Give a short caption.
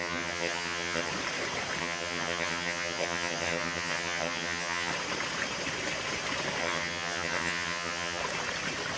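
Small rocky stream spilling down a low cascade between boulders into a shallow pool: steady babbling, splashing water.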